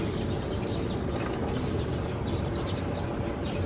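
Small birds chirping repeatedly in short, high, falling notes, over the low rumble of an open-sided shuttle cart rolling over cobblestones.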